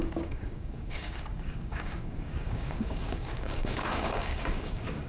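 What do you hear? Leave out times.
Cardboard box and packaging handled by hand: scattered knocks, scrapes and rustles.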